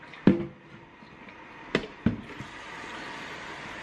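Kitchen handling sounds: a plastic water pitcher and other hard objects knocking as they are moved and set down. There is a loud knock about half a second in, then two sharper clicks around the two-second mark, over a faint steady hiss.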